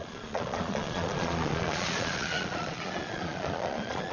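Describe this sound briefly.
A steam locomotive hauling a train of coaches approaches and passes close by. The sound grows, there are two bursts of hiss as the engine goes by.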